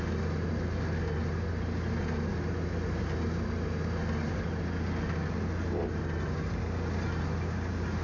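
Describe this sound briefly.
International small square baler running steadily behind a tractor, its pickup and baling mechanism taking in grass hay over the tractor engine's steady low hum.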